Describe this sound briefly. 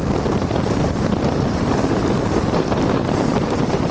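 Steady wind buffeting the microphone, a low, even rumble with no separate events.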